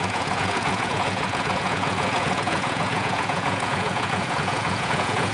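Two-wheel walking tractor's engine running steadily and fast as it drives across a dry field on steel cage wheels.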